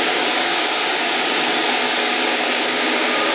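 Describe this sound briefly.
Class 91 electric locomotive moving off slowly.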